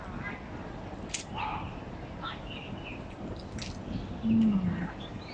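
Eating sounds: chewing and a plastic spoon clicking in a plastic food box, twice. A short "hmm" of enjoyment near the end, with faint bird chirps in the background.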